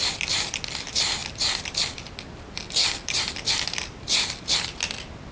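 An aerosol can of clear gloss being shaken, its mixing ball rattling inside at about three rattles a second before the shaking stops near the end.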